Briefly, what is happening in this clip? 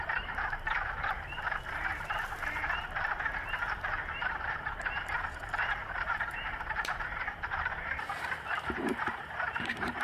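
Wood frog chorus: many frogs calling at once in a dense, continuous mass of short, overlapping clucking calls.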